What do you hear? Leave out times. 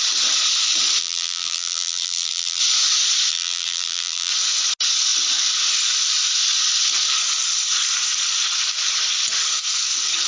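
Chicken pieces frying in groundnut oil in a kadai on a low flame, a steady sizzle, with a steel ladle stirring and scraping the pan now and then.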